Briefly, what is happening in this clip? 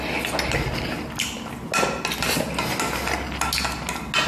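Wooden chopsticks clicking and scraping against a stainless steel bowl as food is shovelled from the rim into the mouth.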